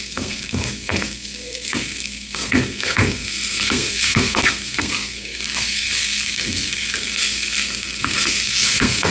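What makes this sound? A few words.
frying pan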